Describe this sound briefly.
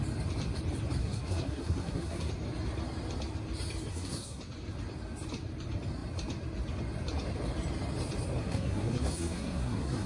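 Double-stack intermodal well cars of a freight train rolling past: a steady, loud rumble of steel wheels on rail, with clicks as the wheels cross rail joints.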